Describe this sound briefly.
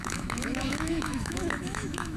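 Distant football players shouting and calling across the pitch.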